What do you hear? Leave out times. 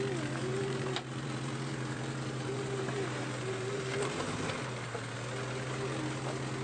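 Jeep Grand Cherokee running as it crawls up over a large trail rock.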